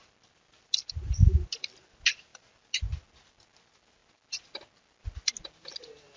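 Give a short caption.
Computer keyboard keys clicking in scattered, irregular taps, mixed with a few dull low thumps.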